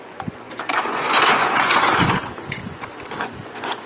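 Clear plastic blister packaging crinkling and clicking as it is handled and a diecast toy Jeep is lifted off it, loudest for about a second and a half in the middle.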